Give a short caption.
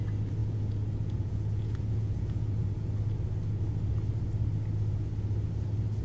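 Steady low drone of a ship's engine running, unbroken throughout. A few faint clicks come from a dog gnawing on a chew.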